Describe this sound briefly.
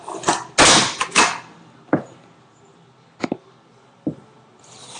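Fingerboard clacking and scraping over cardboard ramps and a wooden tabletop: a run of sharp taps and knocks from the board's tail and wheels.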